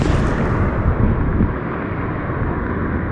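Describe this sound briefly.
Wind buffeting the microphone over steady rain.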